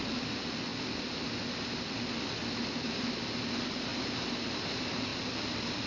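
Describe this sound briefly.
Van's RV-10's piston engine and propeller droning steadily in flight, heard inside the cabin as an even low hum with a rushing hiss of air over it.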